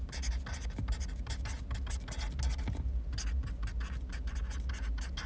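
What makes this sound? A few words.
hands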